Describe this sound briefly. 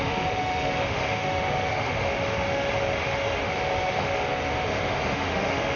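Gleaner S96 combine running steadily under load while harvesting soybeans: an even mechanical drone with several steady whining tones held through.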